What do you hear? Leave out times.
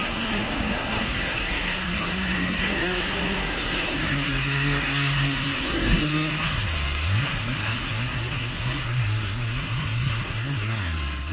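Jet ski engine running under way, its pitch rising and falling with the throttle, with rushing water over it.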